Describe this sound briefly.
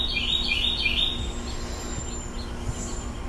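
A bird calling.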